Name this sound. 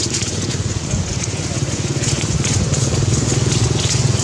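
dry leaves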